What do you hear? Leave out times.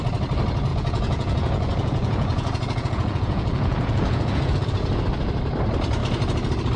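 Outrigger boat's engine running steadily while the boat moves through choppy sea, with wind on the microphone.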